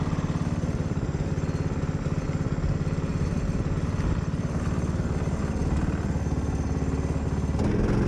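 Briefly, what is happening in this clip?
Small go-kart engine running as the kart is driven.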